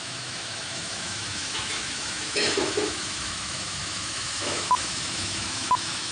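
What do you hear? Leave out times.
N-gauge model trains running on the layout.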